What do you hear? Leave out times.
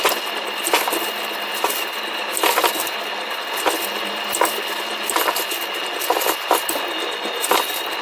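Kitchen knife slicing sausages on a cutting board.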